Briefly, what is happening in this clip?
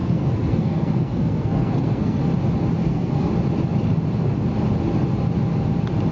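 Steady cabin roar of a Boeing 777-300ER climbing shortly after takeoff, its GE90-115B engines and the airflow heard from a seat over the wing, with a thin steady whine running through it.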